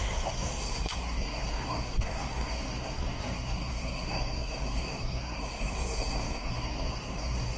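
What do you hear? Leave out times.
A steady, high-pitched chorus of evening insects, crickets or katydids, under short rustles and sharp clicks from fishing tackle being cast and reeled.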